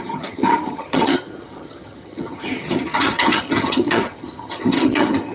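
Scattered light clicks and taps of small metal parts being handled on a thin titanium wood stove, as screws are taken out of the stove body.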